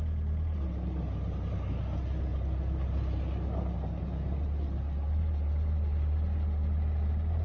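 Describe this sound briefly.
Bobcat S150 skid steer's 46 hp Kubota diesel engine running, its pitch stepping up and down several times as the engine speed changes while the loader works its bucket and turns.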